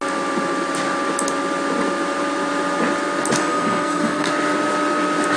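A steady machine hum with several held tones over a faint hiss and a few soft clicks, starting abruptly after a moment of silence: background noise from a running fan or small motor.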